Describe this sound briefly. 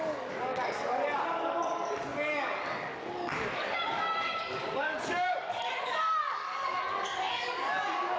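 A basketball bouncing on a hardwood gym floor during play, among echoing voices of spectators and players in the hall.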